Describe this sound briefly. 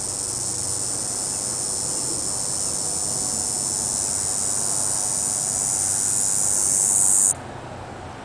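Diceroprocta olympusa cicada starting its call.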